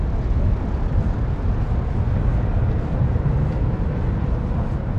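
Steady low rumble of vehicle noise, with no distinct events standing out.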